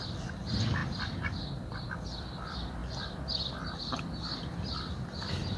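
Domestic ducks giving short, scattered quacks over a faint high chirping repeated about three times a second.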